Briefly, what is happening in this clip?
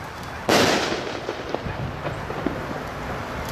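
Brothers Pyrotechnics American Chief mortar ball shells firing and bursting.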